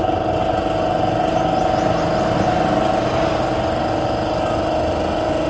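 A motor running steadily, a constant droning hum with a fixed pitch.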